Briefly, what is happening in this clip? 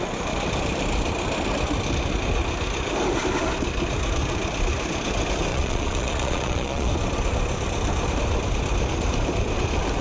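Miniature ride-on steam train running: a steady rumble of the locomotive working and its wheels on the rails.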